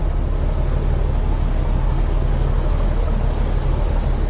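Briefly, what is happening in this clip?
Boat engine running steadily with water rushing past the hull.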